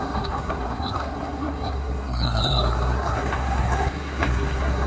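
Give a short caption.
Heavy diesel earthmoving machinery running and working under load, with the engine sound rising and falling.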